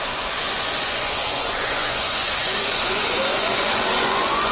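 Air-driven mist coolant nozzle hissing steadily. From about three seconds in, a whine rises in pitch as the CNC Bridgeport mill's spindle speeds up.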